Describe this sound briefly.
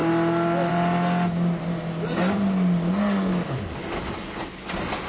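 Rally car engine heard from inside the cockpit, held at steady revs.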